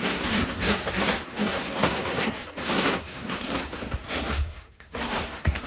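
Kraft-paper facing of fiberglass insulation batts rustling and crinkling as it is pressed and tucked into wall stud bays, with a brief lull about five seconds in.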